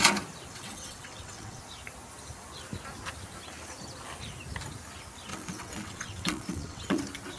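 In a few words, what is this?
transformer bushing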